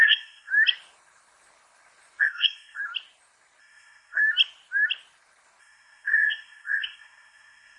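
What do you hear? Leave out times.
Elegant crested tinamou calling.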